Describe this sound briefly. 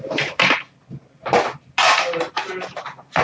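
Hockey card box packaging handled and opened by hand.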